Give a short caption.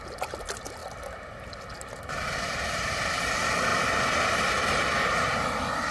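Water poured from a plastic bottle into a stainless steel pot, splashing and trickling.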